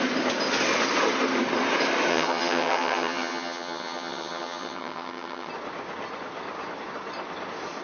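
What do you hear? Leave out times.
Freight train hauled by an electric locomotive passing.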